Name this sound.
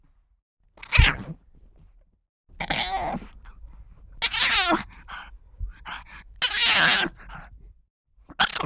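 dog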